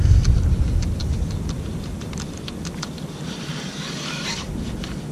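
Baitcasting reel ticking lightly and irregularly as the handle is turned to work a lure, with a brief rustle about three and a half seconds in.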